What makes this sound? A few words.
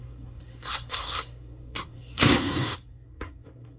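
power driver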